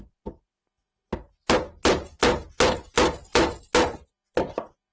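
Hammer blows on wood: a few light taps, then about ten hard strikes at roughly three a second, knocking off a nailed-on wooden drawer front.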